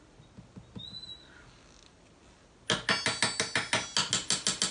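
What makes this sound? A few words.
clicking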